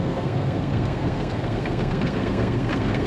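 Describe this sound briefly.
Automatic car-wash water spray and foam pouring steadily over the car, heard from inside the cabin.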